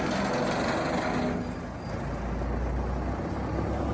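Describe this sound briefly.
Morbark Hurricane 18 brush chipper's engine running steadily just after starting.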